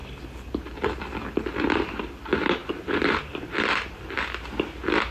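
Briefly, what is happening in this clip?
Close-miked chewing of cornstarch chunks and powder.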